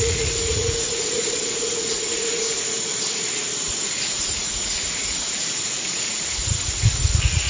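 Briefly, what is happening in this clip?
Outdoor ambience.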